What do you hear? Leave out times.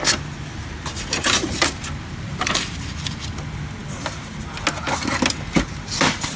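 Plastic parts and paper of a Samsung SCX-4321 laser printer being handled: scattered clicks and knocks.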